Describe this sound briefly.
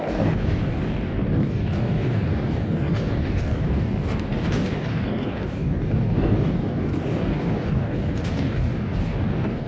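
Battle sounds of artillery fire and exploding shells: a dense, continuous rumble with many sharp gunshot cracks throughout.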